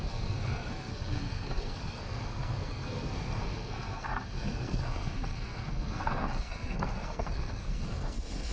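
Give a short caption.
Propain Tyee mountain bike descending a dirt trail fast, heard from a camera on the rider: tyres rolling over dirt, the bike rattling over bumps, and wind rushing over the microphone.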